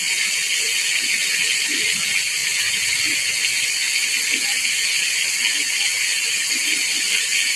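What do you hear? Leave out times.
Whole chicken deep-frying in hot oil in a pot, sizzling steadily.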